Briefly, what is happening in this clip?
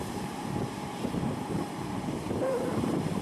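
Diesel engines of heavy demolition machines, wheeled material handlers and a tracked excavator, running steadily as one continuous drone, with no distinct impacts.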